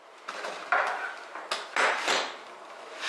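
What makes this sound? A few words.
rivet gun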